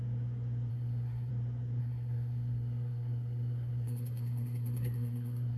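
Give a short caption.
A steady low hum throughout.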